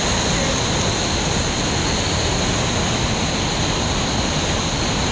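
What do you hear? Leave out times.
Whitewater rapids on a steep creek running at high flow: a loud, steady rushing of water.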